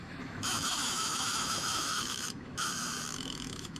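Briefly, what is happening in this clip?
A fishing reel's ratchet clicker buzzing as line runs off the spool, with two short breaks.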